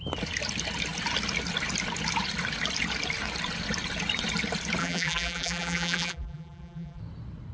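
Shallow stream trickling over pebbles, a steady crackling hiss that cuts off abruptly about five and a half seconds in. A quieter background follows, with faint high chirps repeating about three times a second.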